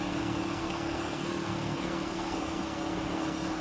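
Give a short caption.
Motorcycle engine running under way on a gravel road.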